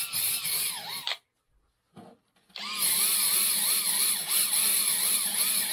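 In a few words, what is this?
cordless drill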